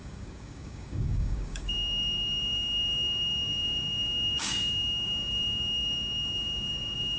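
Multimeter continuity beeper sounding one steady high tone across the fan's relay COM and NC contacts, starting about one and a half seconds in just after a click: the contacts are closed, which signals a normal power supply. A low thump comes just before the tone, and a sharp click about four and a half seconds in.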